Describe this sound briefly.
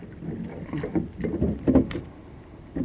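Gear knocking and rattling in a small aluminium fishing boat, with water splashing as a hooked lake trout is played at the surface beside the boat and scooped into a landing net.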